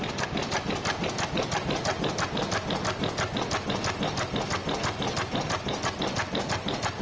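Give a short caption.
1904 Deutz E12 stationary gas engine running steadily, with a fast, even mechanical clatter from its moving parts.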